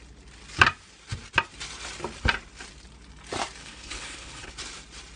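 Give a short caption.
Plastic packaging around raw pork crinkling and tearing as it is opened.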